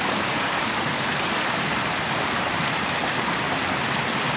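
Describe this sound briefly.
Shallow stream rushing and splashing over and between boulders, a steady hiss of running water.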